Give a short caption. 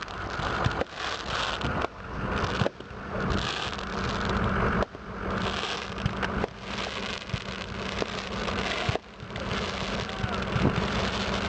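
Multi-shot fireworks cake firing in quick succession.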